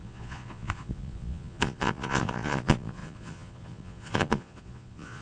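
Handling noise close to the microphone: a run of sharp clicks and rustles, bunched about one and a half seconds in and again near the middle, over a steady low background.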